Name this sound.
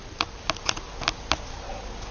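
beak tapping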